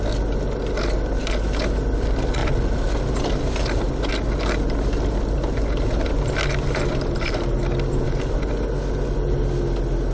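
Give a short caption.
Vehicle engine running steadily at low speed, its pitch rising and falling with the throttle, heard from inside the cabin. Knocks and rattles come throughout as the vehicle jolts over the ruts of a dirt track.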